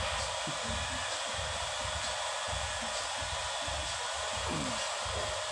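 A steady rushing hiss of moving air, even and unbroken, with an uneven low rumble underneath that comes and goes.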